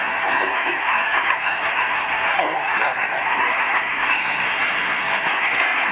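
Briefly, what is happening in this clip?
Weak shortwave AM broadcast on 13670 kHz heard through a Tecsun PL-310ET portable receiver.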